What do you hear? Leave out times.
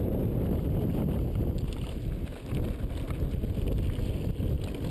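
Wind rushing over an action camera's microphone on a fast mountain-bike descent, mixed with the bike's tyres on loose gravel and rattling over bumps, with occasional sharper knocks.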